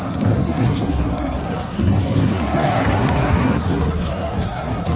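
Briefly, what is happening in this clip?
Live basketball game sound: a ball bouncing on the court with short sharp clicks of play, over steady arena crowd noise and voices.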